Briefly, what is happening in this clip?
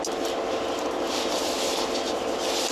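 Steady hum made of several held tones inside a car, with scattered light clicks and scrapes throughout.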